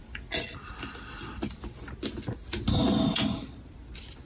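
Light clicks and taps of cardboard wargame counters being handled and set down, a few sharp clicks among fainter scattered ticks.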